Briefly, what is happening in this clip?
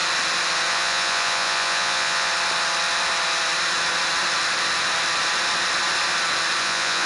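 Quadcopter's electric motors and propellers whirring steadily in flight, their pitch drifting slowly up and down as the throttle changes, over a constant thin high whine.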